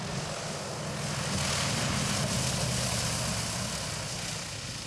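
Douglas C-47 Skytrain's twin Pratt & Whitney R-1830 radial engines and propellers running at high power as the plane passes close by, a low drone with a rushing hiss that swells to its loudest about halfway through and then fades as it moves away.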